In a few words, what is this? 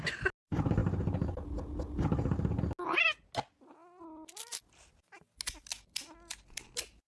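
cat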